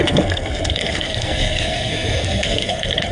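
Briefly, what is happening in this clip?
Scuba diver breathing through a regulator underwater.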